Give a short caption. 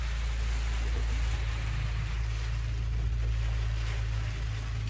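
Wind and heavy rain of a night storm beating on a small boat's pilothouse, a loud, steady rushing and rumbling.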